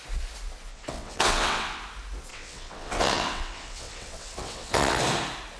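Bodies hitting a padded dojo mat in aikido breakfalls: three thuds about two seconds apart, each trailing off in a short rustle of gi and hakama on the mat.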